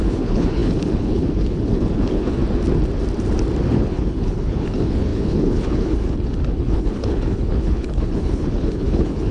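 Wind buffeting the microphone of a helmet-mounted camera on a snowboarder riding downhill: a loud, steady low rumble.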